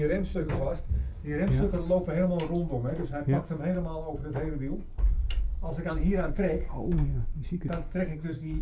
naar boven onder de molenkap zonder te malen - het geluid van remmen heet vangen
remmen heet vangen /
about the breaks of the windmill